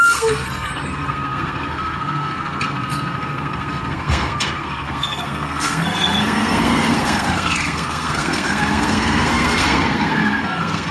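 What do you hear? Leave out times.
Peterbilt 320 garbage truck with an Amrep automated side-loader body working carts: the engine revs up and down, and a hydraulic whine rises and falls with it in several slow cycles as the lift arm works.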